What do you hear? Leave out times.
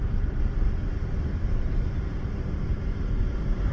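Steady road and wind noise from a moving motorcycle on the road.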